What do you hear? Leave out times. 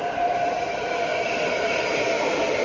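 Metrowagonmash 81-series metro train approaching through the tunnel into the station, growing steadily louder as a rumble with a whine of several tones.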